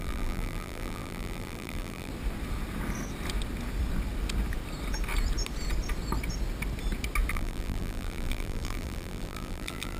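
Mountain bike riding on a paved road, heard through the helmet camera's wind-buffeted microphone: a low wind rumble with scattered clicks and rattles from the bike. There are a few faint high chirps midway, and a thin, slightly falling tone near the end.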